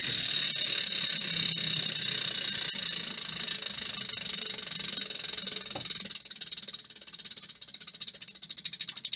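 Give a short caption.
Prize wheel spinning, its rim pegs clicking rapidly past the pointer.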